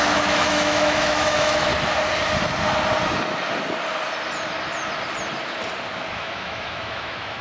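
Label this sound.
vehicle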